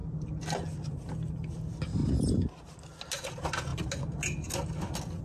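Hands working wiring and connectors in an engine bay: small clicks, scrapes and rustling, with a short muffled bump about two seconds in.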